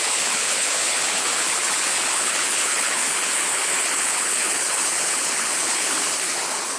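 Muddy floodwater rushing and churning in a fast torrent, a steady loud rush of water that fades near the end.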